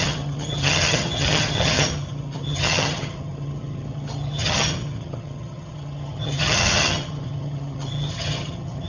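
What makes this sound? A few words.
sewing machine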